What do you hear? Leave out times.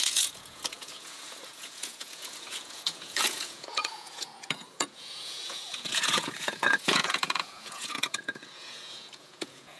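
Small hatchet chopping into a block of wood.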